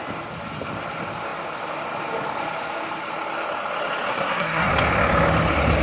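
A microbus driving slowly past close by, its engine getting louder over the last two seconds and loudest just before the end, over a steady hum of traffic.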